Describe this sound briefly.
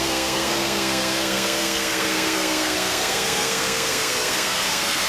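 Multi-engine unlimited-class pulling tractor on a pull.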